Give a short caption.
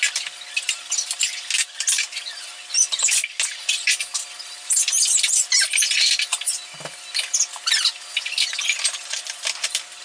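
Irregular sharp clicks and taps as wood trim molding is set against the wall and fastened with a brad nailer.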